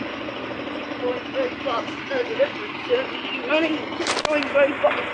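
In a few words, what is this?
garbage truck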